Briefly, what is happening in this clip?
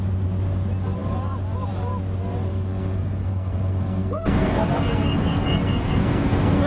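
Steady low drone of a Cessna's single piston engine and propeller, heard from inside the cabin.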